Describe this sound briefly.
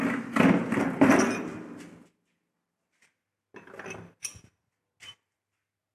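Hammer blows on the steel frame of a rolling shutter being fitted. A few scattered knocks come first.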